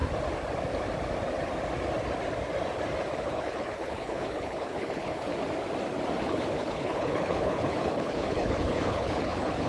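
Steady rush of waves breaking on a sandy beach, swelling slightly in the second half.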